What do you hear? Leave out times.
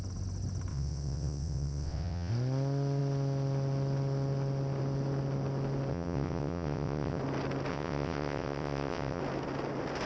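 Single-engine aerobatic plane's piston engine and propeller idling.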